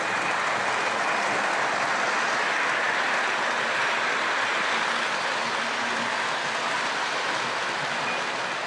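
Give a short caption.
Model diesel locomotives running on a tabletop layout: a steady whirring rush of motors and wheels on the track, with a faint high whine that comes and goes.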